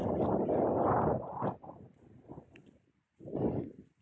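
Gusts of wind buffeting the microphone: a long, loud rush over the first second and a half that dies away, and a shorter gust near the end.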